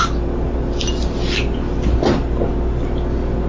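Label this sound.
slurp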